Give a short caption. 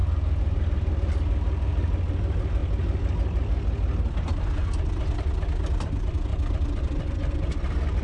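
UTB U445 tractor's four-cylinder diesel engine running steadily, heard from inside the cab as a loud, even low hum. A few light clicks come through over it.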